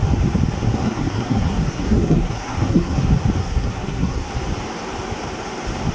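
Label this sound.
wind noise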